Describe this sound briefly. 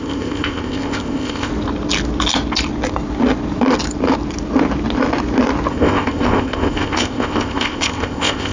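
Mouth-close eating sounds: irregular biting, crunching and chewing, with many short sharp clicks scattered throughout, over a steady hum.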